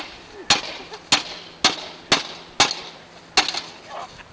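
A bat smashing a computer's case, eight hard strikes at about two a second with short pauses, each a sharp crack of breaking plastic and metal.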